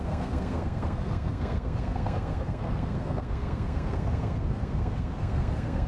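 Wind buffeting the microphone over the steady low rumble of a vehicle driving slowly along a dirt lane.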